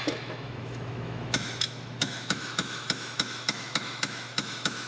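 Hammer striking metal: about a dozen quick, evenly spaced blows at roughly three a second, starting about one and a half seconds in, each with a short metallic ring. The hammering drives a gripping tool onto a rounded-off fastener so that it bites.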